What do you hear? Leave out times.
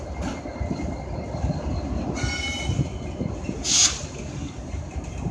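Freight train with Norfolk Southern and CSX diesel locomotives passing close by, a steady low rumble of engines and wheels on rail.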